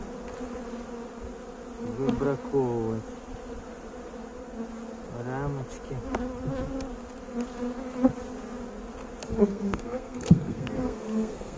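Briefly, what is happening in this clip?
Honeybee colony humming steadily in an open hive, with a few sharp wooden clicks and knocks as a metal hive tool pries comb frames loose and lifts them.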